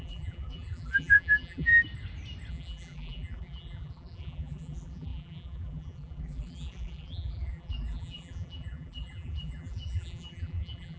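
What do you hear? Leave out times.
Wild birds singing in the background: many short high chirps throughout.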